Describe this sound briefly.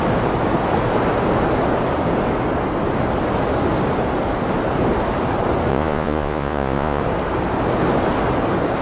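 Ocean surf breaking and washing up the beach.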